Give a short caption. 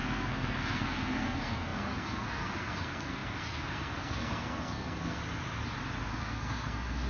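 Steady road traffic noise from passing cars.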